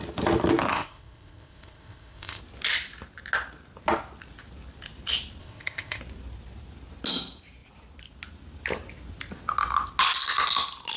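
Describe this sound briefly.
Boiled snow crab leg shells being cracked and snapped apart by hand: a series of sharp, separate cracks.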